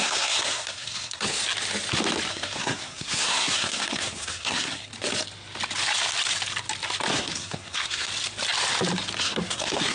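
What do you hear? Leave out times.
Tough, papery bamboo-shoot sheaths being torn off and handled, making irregular crackling and tearing sounds with sharp snaps.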